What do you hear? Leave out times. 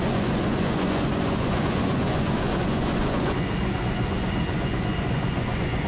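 Grain auger running steadily as it empties a soybean bin, with a thin high whine over the machine noise.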